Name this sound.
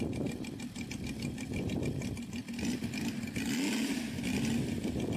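model airplane engine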